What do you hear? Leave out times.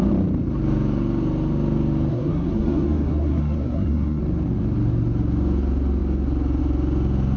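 Suzuki V-Strom 650's V-twin engine running under way on the road, its pitch rising and falling with the throttle.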